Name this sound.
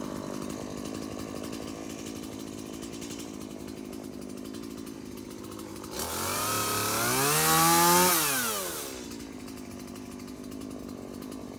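chainsaw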